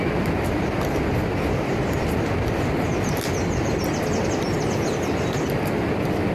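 Steady rural background noise with faint high chirps and ticks running through it, and a single sharp click about three and a half seconds in.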